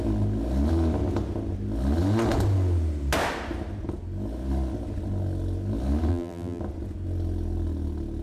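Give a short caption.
Golf Mk6 GTI's turbocharged four-cylinder through a new BullX exhaust, blipped repeatedly with sharp pops and cracks as the revs drop.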